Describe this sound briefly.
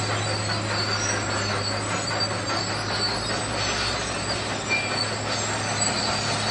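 ZoomLion crawler bulldozer at work pushing rock and gravel fill: its diesel engine runs steadily under load over the high squeal and rattle of the steel tracks.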